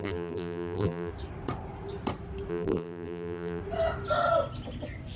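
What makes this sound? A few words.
rooster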